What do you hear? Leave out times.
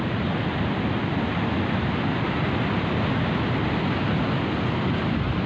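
Steady rush of breaking surf mixed with wind buffeting the microphone.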